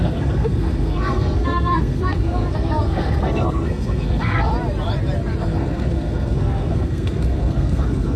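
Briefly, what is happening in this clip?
Airliner cabin noise during descent on approach: a loud, steady low rumble of the jet engines and airflow with a constant hum, heard from a window seat. Faint, indistinct voices sit underneath.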